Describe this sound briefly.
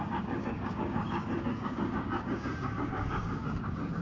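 Small trackless park train driving past on a paved path, its motor running with a steady drone.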